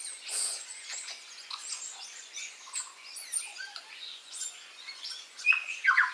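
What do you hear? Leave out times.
A mixed chorus of birds chirping and whistling over one another, a busy overlapping stream of short calls with a few louder ones standing out. The birds feeding with the kererū in this fruiting tree include tūī, bellbirds, kākā, thrushes and starlings.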